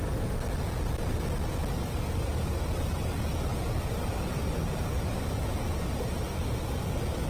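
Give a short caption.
Loud, steady rush of wind and aircraft engine noise at an open jump door in flight.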